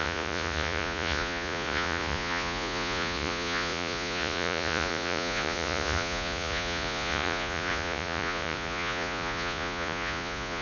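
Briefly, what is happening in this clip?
Steady heavy rain falling on a wet paved road and the grass and trees beside it, a dense, even patter of drops.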